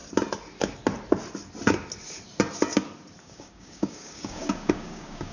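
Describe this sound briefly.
Bread dough being pressed and worked by hand around a mixing bowl to pick up the last of the flour.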